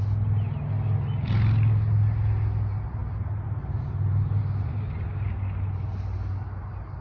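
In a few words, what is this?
vehicle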